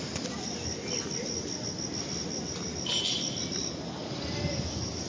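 An insect chirping in a steady run of evenly spaced high-pitched pulses, about five a second, that stops about three and a half seconds in, over a steady low background noise. One brief sharp click comes a little past two and a half seconds in.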